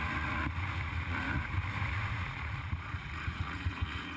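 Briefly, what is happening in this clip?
Motocross dirt bike engine revving hard and easing off again and again as the rider races, pitch climbing and falling, with wind rushing over the helmet-camera microphone.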